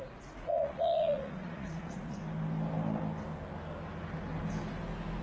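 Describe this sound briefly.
Spotted dove cooing.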